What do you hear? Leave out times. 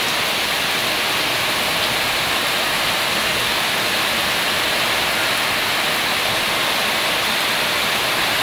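Heavy rain falling steadily on corrugated tin roofs and foliage, an even, unbroken patter.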